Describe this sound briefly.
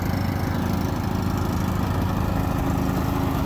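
John Deere LA115 riding lawn mower's engine running steadily as the mower drives across the lawn.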